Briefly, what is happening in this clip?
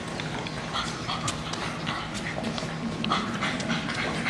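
A group of English bulldog puppies at play: heavy breathing and short whines, with scattered clicks and knocks as they scuffle over toys.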